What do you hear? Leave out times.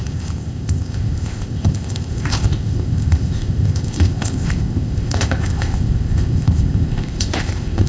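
Clear slime being kneaded and stretched by hand against a glass plate, giving irregular small crackling pops and sticky clicks as it is pressed and pulled apart.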